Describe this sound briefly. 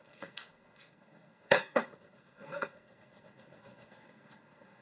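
Pencil scratching on paper as a small circle is shaded in dark.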